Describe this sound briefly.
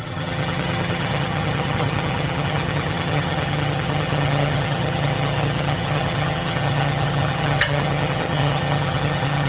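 A few metal clinks.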